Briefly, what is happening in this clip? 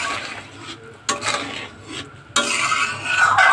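Metal ladle stirring and scraping around a metal kadai of simmering curry gravy, in a string of uneven strokes.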